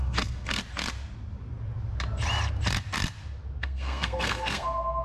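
Milwaukee Fuel cordless power tool running down intake manifold bolts in short bursts, with a steady motor whine near the end.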